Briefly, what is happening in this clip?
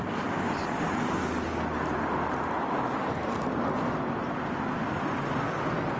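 Steady road traffic noise from passing cars on a city street.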